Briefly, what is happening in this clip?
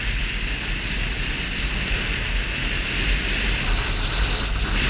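Riding noise on a Vespa 250 GTS scooter at speed: wind rushing over the microphone above a steady low rumble from the scooter and road.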